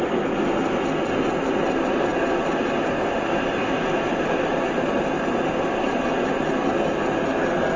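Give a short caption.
Hand-held gas torch on a screw-on gas cartridge, its flame running steadily.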